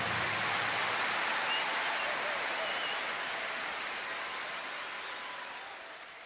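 A crowd applauding, fading out steadily and cutting off to silence near the end.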